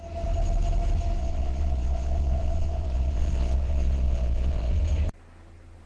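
Loud engine rumble inside a vehicle's passenger cabin, with a steady whine running through it, starting abruptly about half a second in. About five and a half seconds in it cuts off suddenly and gives way to a quieter steady drone from a helicopter landing outside, heard through a window.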